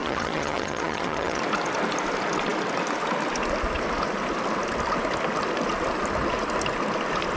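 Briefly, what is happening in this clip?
Stream water running over rocks, a steady rush, with scattered small clicks and knocks as stones are shifted by hand.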